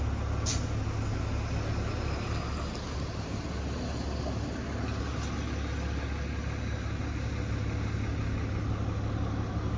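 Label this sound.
bus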